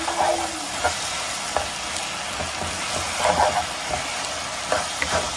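Chicken and vegetables with a freshly added chow mein sauce sizzling in a wok while a spatula stirs and tosses them, scraping and tapping against the pan every second or so.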